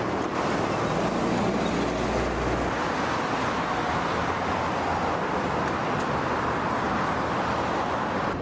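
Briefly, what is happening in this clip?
Steady city traffic noise from a busy avenue.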